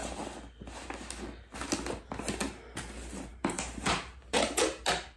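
Plastic screw lid of a whey protein tub being twisted open: soft scraping at first, then a run of sharp plastic clicks in the second half.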